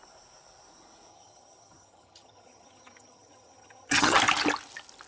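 Crickets chirping steadily. About three and a half seconds in, a loud splash lasting about half a second as a small catfish is dropped into a plastic bucket of water, followed by a few small drips and knocks.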